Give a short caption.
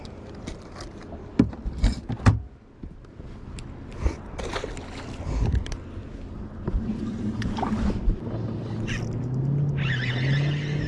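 Knocks and rattles of gear being handled on a bass boat's deck.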